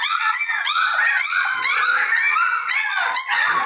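Three-week-old Jamthund (Swedish Elkhound) puppies whining and yelping, several at once: a dense chorus of short, high-pitched cries, several a second, overlapping one another.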